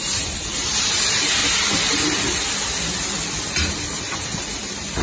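Dosa batter sizzling with a steady hiss as it is spread in circles with a ladle over a tawa heated on high flame. A sharp tap comes about three and a half seconds in, and a low bump near the end.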